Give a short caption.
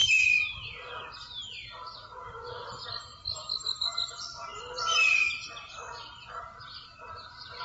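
Dawn chorus of songbirds.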